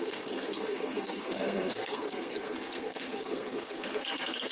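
Shallots and minced garlic frying in hot cooking oil in a wok: a steady sizzling hiss with scattered crackles.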